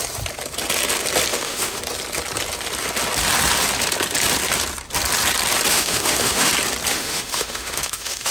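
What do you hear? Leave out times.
Brown kraft paper wrapping crinkling, crumpling and tearing as parts are unwrapped by hand, with a few sharper clicks.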